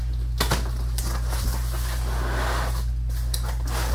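Large cardboard shipping box being opened by hand: the flaps are pulled apart with cardboard rustling and scraping, and a sharp knock about half a second in. A steady low hum runs underneath.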